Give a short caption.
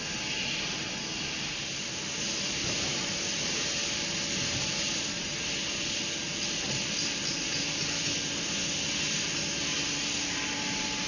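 Factory floor noise.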